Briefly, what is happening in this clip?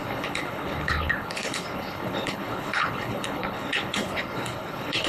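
Irregular sharp plastic clicks and taps from a Dell Latitude E6410 laptop's casing and parts as they are pried with a plastic pry tool and handled during disassembly.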